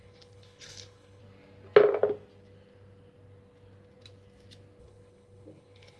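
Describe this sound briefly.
Trimmed small onions dropped one at a time into a plastic bottle.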